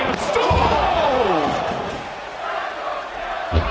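Heavy thuds of wrestlers' bodies landing on a wrestling ring: one about two-thirds of a second in and a sharper, louder one near the end. In between comes a long falling shout.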